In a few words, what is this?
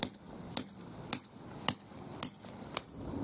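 hammer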